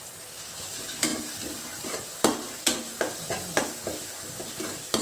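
Steel spatula stirring vegetables in a kadai, scraping and clinking against the pan about eight times from a second in, over a steady sizzle of frying in oil.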